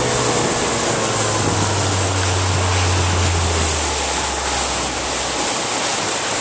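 Steady rush of wind and water past a bay boat's hull under way, with the low drone of its Suzuki 115 hp four-stroke outboard easing off and fading out about six seconds in as the boat is slowed.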